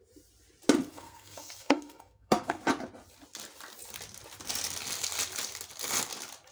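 A stainless-steel electric kettle being handled, with rustling and a few knocks, then a sharp metallic clink that rings briefly about six and a half seconds in as it is set down.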